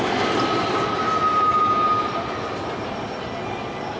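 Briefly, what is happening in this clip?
Big Thunder Mountain mine-train roller coaster running along its track.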